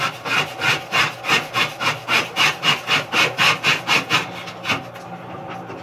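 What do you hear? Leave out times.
A concrete core drill with a 4-inch hole-saw bit hums steadily as it cuts concrete.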